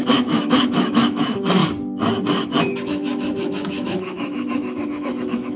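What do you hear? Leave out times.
Hand sawing of dovetails.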